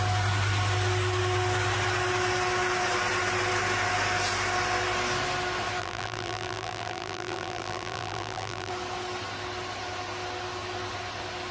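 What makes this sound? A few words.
diesel locomotive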